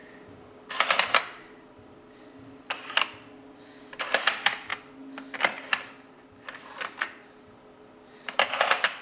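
Plastic car and truck pieces of a sliding-block traffic puzzle being pushed and knocked about in their plastic grid tray, in short runs of rattling clicks about seven times.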